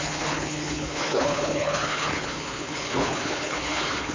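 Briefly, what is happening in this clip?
Brick force wire mesh machine running.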